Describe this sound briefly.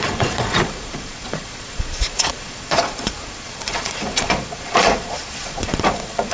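Plastic clicks, scrapes and knocks of a toner cartridge being pushed into an Apple LaserWriter Select 360 laser printer while its cover is handled.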